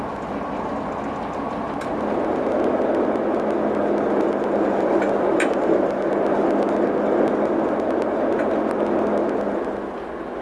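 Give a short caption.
Class 08 diesel-electric shunter's English Electric six-cylinder diesel engine running steadily with a low hum.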